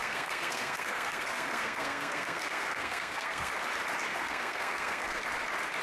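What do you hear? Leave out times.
An audience of several dozen clapping steadily and warmly, many hands making a dense patter with no break.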